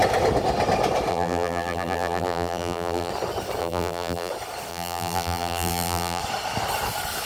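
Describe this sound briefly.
JR Freight EF210 electric locomotive and a long rake of Koki container flatcars rolling past, wheels clattering over the rail joints.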